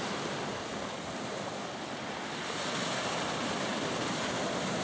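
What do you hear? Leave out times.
Ocean surf breaking and washing up a sandy beach, with wind buffeting the microphone.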